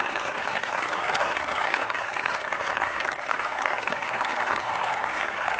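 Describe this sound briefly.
A tennis rally.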